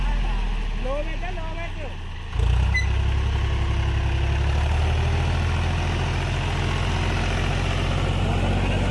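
HMT 3522 tractor's diesel engine working under load as it pulls a fully loaded trolley through soft ploughed soil. The engine sound sags a little, then jumps louder about two seconds in and runs steadily. A faint shouting voice is heard about a second in.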